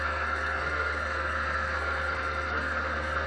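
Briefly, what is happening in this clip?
Paramotor engine and propeller running steadily at cruise power in level flight, a constant unbroken drone.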